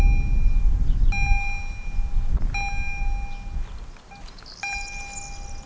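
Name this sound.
crossing bell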